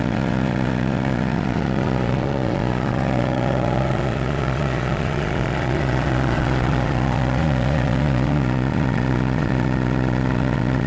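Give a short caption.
Porter Cable 220-volt stationary air compressor running steadily: its electric motor drives the belt-driven piston pump as it builds pressure in the vertical tank on a test run after being hardwired.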